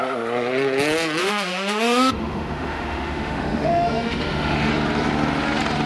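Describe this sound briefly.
World Rally Cars' turbocharged engines revving hard as they pass at speed on a tarmac stage, the pitch climbing through each gear and dropping at each upshift or lift, with several cars in turn.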